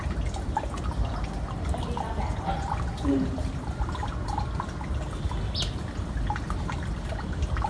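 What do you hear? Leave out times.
Chickens foraging on bare ground and scattered greens, with many small irregular pecking taps and rustles, and a few short high bird chirps now and then.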